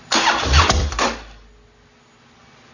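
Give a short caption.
Harley-Davidson Road Glide's V-twin engine being cranked by the starter in two short tries.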